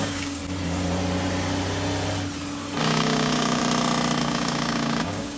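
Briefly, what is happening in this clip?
International truck's diesel engine pulling under load, heard from inside the cab.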